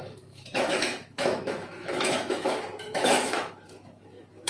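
Cutlery and kitchen utensils clattering in several short, irregular bursts as a kitchen drawer's cutlery tray is rummaged through.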